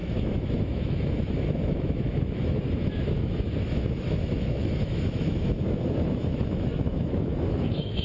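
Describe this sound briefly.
Steady low rush of wind and road noise on a GoPro riding a motorcycle through city scooter traffic, with engine noise beneath.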